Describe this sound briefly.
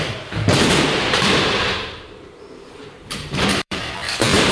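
Kick scooter riding a plywood ramp: wheels rolling loudly on the boards, with thuds and slams as the deck lands, in several separate runs.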